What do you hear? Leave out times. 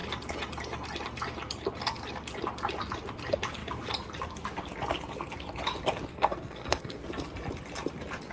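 A small dog lapping and slurping broth and food from a stainless steel bowl: a steady run of irregular wet clicks and smacks.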